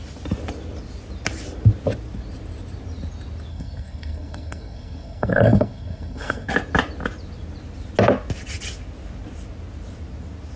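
Scattered light clicks and knocks of small makeup items being handled and set down on a table. There is a cluster of them about five seconds in, and the loudest single sharp click comes about eight seconds in.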